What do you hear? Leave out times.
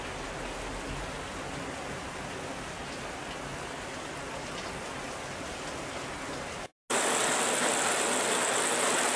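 Steady rain drumming on a polycarbonate roof, heard from underneath the cover.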